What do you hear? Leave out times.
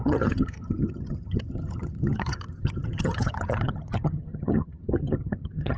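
Underwater water noise around a diver's camera: gurgling and sloshing with scattered knocks and clicks, and a few brief falling tones.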